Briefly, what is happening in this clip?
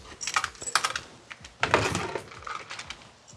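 Cooked brown rice being tipped and scooped from a plastic colander into a glass mason jar. Grains and a spatula make irregular clicks and rattles against the glass, in short clusters.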